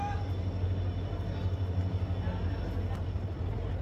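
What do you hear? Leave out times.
Passenger train pulling into the station alongside the platform: the heavy low rumble of the locomotive and coaches rolling past.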